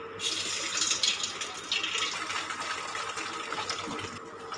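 Eggs sizzling in a hot steel pan, a crackling hiss that starts suddenly about half a second in as an egg goes into the pan, and falls away near the end.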